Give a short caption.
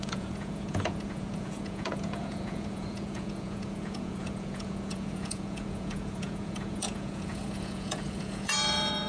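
Small antique oval four-glass regulator mantel clock striking its bell as its minute hand is turned by hand, with light ticks and clicks between.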